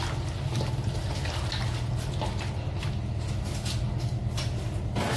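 Hands working seasoned meat in a stainless steel bowl: faint wet squishing and a few light clicks over a low steady hum. Near the end, running water from a tap starts.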